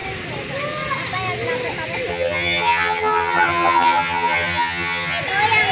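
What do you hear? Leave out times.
Many children talking and calling out at once, an indistinct babble of young voices with no single clear speaker.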